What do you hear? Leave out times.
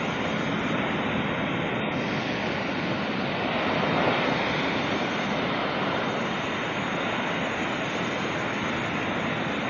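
Ocean surf breaking and washing up a sandy beach.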